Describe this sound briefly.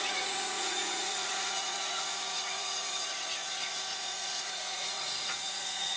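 Corded Maktec circular saw running steadily and ripping through a wooden panel, its motor whine mixed with the hiss of the blade in the wood.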